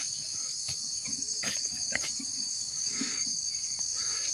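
Steady high-pitched insect chorus, with a few faint clicks and rustles from someone moving through undergrowth, the sharpest click right at the start.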